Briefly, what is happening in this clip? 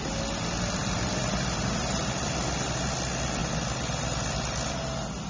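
Diesel tractor engines running hard under heavy load, straining to pull a brick-loaded trolley bogged in sand.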